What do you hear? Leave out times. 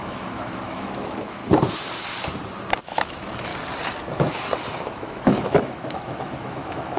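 A cat bumping and scuffing against a cardboard box on a wooden floor.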